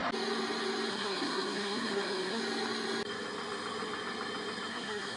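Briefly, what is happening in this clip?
Narrow-gauge steam train running past, its carriages rolling along the track with a continuous loud noise.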